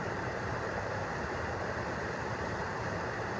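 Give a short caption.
Small waterfall: stream water pouring over a sloping rock ledge into a pool, a steady rush that does not change.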